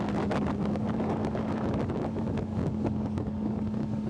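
Cobalt sport boat under way at speed: its engine drones steadily with a constant hum, while water rushes past the hull and wind buffets the microphone.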